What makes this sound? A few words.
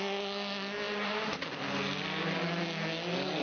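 rally car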